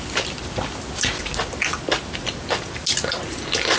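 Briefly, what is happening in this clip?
Close-up eating sounds: a person chewing and crunching mouthfuls of Korean rice, soup and side dishes, a run of short wet clicks.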